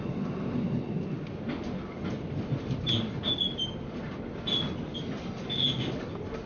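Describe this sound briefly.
Passenger train carriage heard from inside while running: a steady rumble of wheels on rail with scattered clicks from the track.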